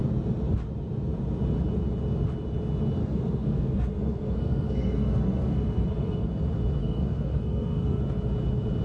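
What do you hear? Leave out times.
Cabin noise of an Embraer E175 taxiing with its turbofan engines near idle: a steady low rumble.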